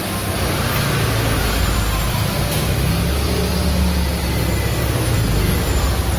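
Low rumble of road traffic: a motor vehicle engine running steadily and growing slightly louder.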